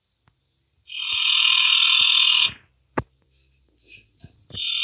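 A loud raspy buzz that starts and stops abruptly, lasting nearly two seconds, with a sharp click after it and then the buzz again near the end.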